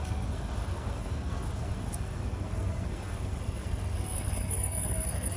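Traffic on a busy city road: a steady rumble of passing vehicles.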